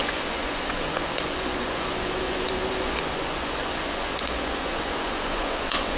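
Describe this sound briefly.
Small, sharp, irregular clicks of a lock pick working the pins in the keyway of a Union five-pin padlock during single-pin picking, about a dozen in all.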